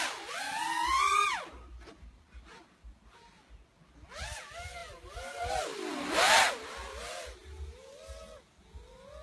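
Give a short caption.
FPV racing quadcopter's brushless motors and propellers whining, the pitch rising and falling as the throttle changes.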